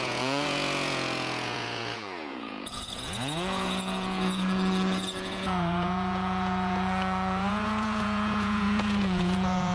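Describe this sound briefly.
Stihl two-stroke chainsaw bucking pine logs.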